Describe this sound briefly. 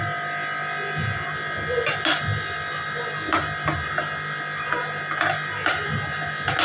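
A metal utensil clinking irregularly against a china bowl, a dozen or so sharp taps, while custard powder is stirred into milk. A steady faint hum runs underneath.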